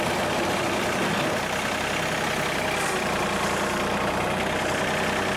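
A small tractor's engine running steadily as it drives slowly, heard from the operator's seat.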